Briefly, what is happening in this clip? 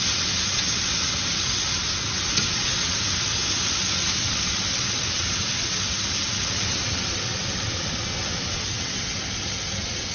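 Strips of raw meat sizzling on the hot grate of a Philips smokeless indoor grill.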